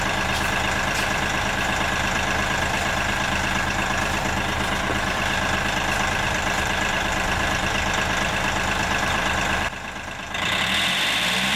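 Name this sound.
tractor engine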